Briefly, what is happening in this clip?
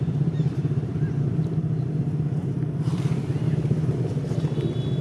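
An engine running with a steady low rumble.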